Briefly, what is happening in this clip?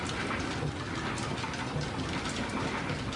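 Belt-driven metal shaper running under power feed, its ram stroking back and forth as the tool cuts a metal block, with steady dense clicking and knocking of the machine.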